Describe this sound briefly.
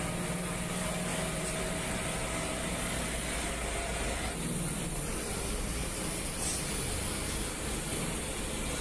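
Private bus's diesel engine running under way with road noise, heard from inside the cab.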